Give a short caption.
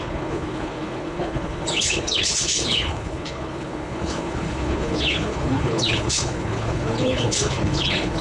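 Small caged pet parrots chirping: short, sharp, high calls scattered throughout, some in quick clusters, over a steady low hum.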